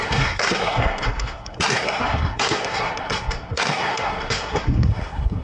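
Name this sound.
pistol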